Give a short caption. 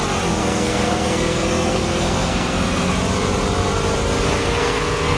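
Chevy Silverado pickups with 6.2-litre LS V8s accelerating hard side by side in a roll race, heard from one cab with the window open.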